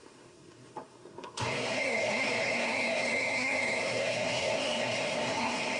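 A switch clicks about a second in, and the add-on power-feed motor of a 12-inch Atlas lathe starts. It runs steadily with a hum and a high whine, driving the carriage along while the spindle stays stopped and nothing is cut.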